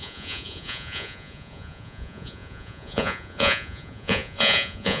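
A quick run of light clinks and knocks, the loudest about four and a half seconds in, from a metal spoon and a ceramic mixing bowl being handled.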